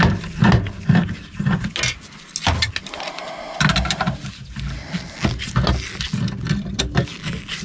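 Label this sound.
pliers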